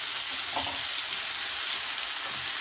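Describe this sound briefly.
Sliced zucchini, mushrooms and sweet peppers sizzling steadily in hot grapeseed oil in a pan.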